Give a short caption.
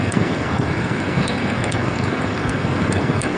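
Firewood burning in an open campfire, crackling with irregular sharp pops and snaps.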